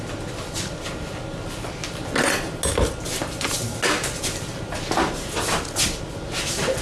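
Small hard objects, tools and parts, clinking and clacking on a workbench: a cluster of sharp knocks about two and a half seconds in, a loud one a second or so later, then a few lighter taps.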